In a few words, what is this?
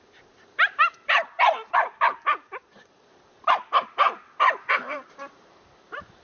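dog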